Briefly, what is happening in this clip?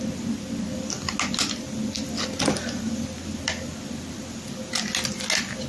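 Utility knife blade shaving curls off a bar of stuck-together soap scraps: irregular crisp crackles and clicks, sometimes two or three in quick succession, with short pauses between cuts.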